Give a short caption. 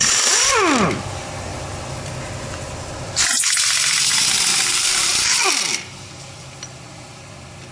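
Pneumatic impact wrench running in four short bursts, the third one longest, each ending in a falling whine as it spins down. It is undoing the bolts that hold the axle tube onto a front differential housing.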